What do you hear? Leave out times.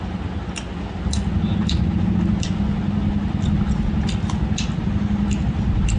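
A person chewing a mouthful of mutton biryani close to the microphone: many small, irregular wet mouth clicks and smacks, over a steady low hum.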